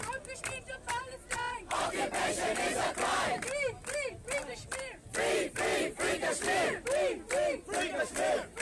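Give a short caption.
Protest crowd chanting slogans together in loud shouts.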